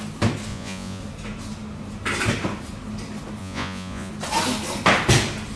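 A few short knocks and clunks over a steady low hum, with a loud double knock near the end.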